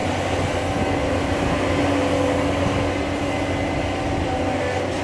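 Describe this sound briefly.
Cat 336 Next Generation hydraulic excavator's diesel engine running steadily with a hydraulic whine while the machine travels on its steel tracks, the track links clanking and squealing.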